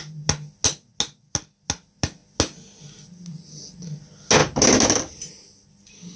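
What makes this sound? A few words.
screwdriver tapping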